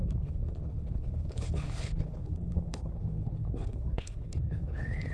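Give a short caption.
Metal spoon stirring in a wok of coconut-milk stew over a wood fire.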